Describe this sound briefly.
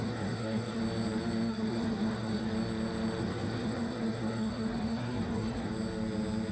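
Tricopter's three electric motors and propellers whining steadily, heard from the camera on board, the pitch wavering a little with throttle.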